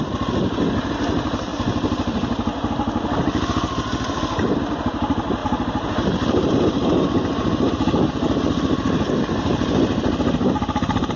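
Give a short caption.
Motorcycle engine running steadily as the bike is ridden at low speed.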